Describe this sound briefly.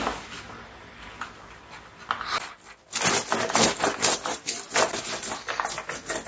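Cloth rubbed by hand over a bare pine board in quick back-and-forth strokes.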